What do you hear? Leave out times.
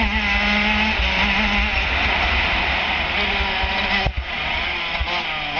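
KZ125 shifter kart's 125 cc two-stroke single-cylinder engine running hard on track, heard from on board. Its pitch climbs and drops over and over as it accelerates out of corners and slows into them, with several sudden drops.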